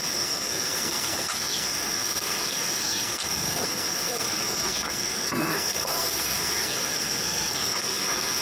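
A steady high-pitched insect drone, with a few faint short falling bird chirps, occasional sharp ticks and a brief rustle a little past halfway.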